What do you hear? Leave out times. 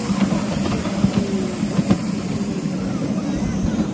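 Miniature ride-on train running along its track: a steady rumble and hum with scattered faint clicks and knocks.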